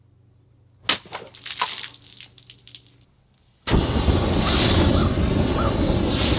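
A sharp strike about a second in, followed by scattered crackles. Then, about four seconds in, a flaming sword's blade bursts alight, with a sudden loud, steady rush of flame.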